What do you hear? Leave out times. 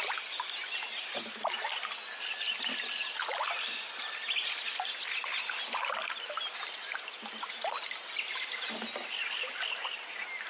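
Birds chirping and calling.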